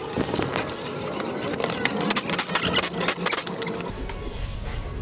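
Hand tools clicking and clinking against the metal of a motorcycle engine being taken apart, a quick, uneven run of small sharp clicks.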